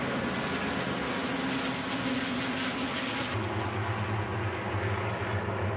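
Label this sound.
aircraft engines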